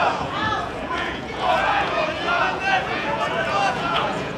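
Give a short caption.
Several indistinct voices of players and a small crowd talking and calling out over one another at a football ground.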